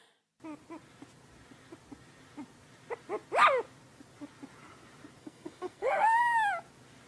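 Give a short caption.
A merle puppy howling in a run of about eight short calls, each falling in pitch.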